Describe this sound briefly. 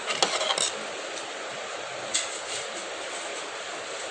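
Scissors snipping cardboard a few times in short, sharp clicks.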